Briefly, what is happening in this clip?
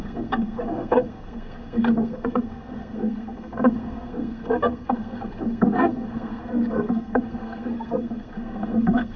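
Handline being hauled in by hand and wound onto a plastic spool aboard a wooden outrigger canoe: irregular knocks and taps of line, spool and hands against the hull, with a low steady hum underneath.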